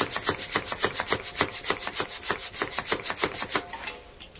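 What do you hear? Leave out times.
Small handheld bicycle mini pump worked in quick strokes on a mountain-bike tyre valve, each stroke a rasping hiss of air.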